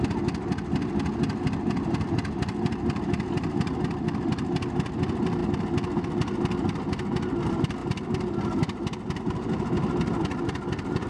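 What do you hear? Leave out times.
Rumely OilPull tractor engine running steadily under load as it pulls a trailed plough, with an even, unbroken exhaust beat.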